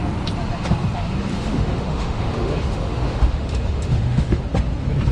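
Steady low rumble of a parked airliner's cabin, with a murmur of passengers talking in the background and a few light clicks.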